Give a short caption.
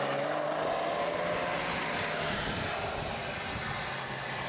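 Lotus Exige Sport 350's supercharged V6 engine driven hard.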